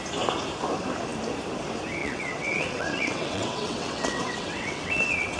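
Birds chirping over a steady outdoor background hiss, with short rising and falling calls repeated several times in the middle.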